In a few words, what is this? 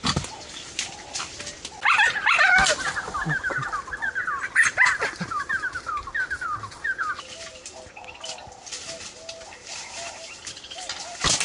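dog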